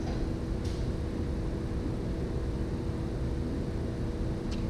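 Steady low machinery hum and rumble with a constant drone, and a few faint ticks about a second in and near the end.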